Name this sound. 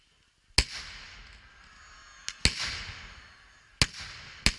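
fireworks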